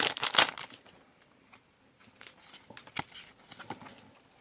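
Foil booster-pack wrapper crinkling as the cards are pulled out of it, in about the first second, then a few faint, short taps of the cards being handled.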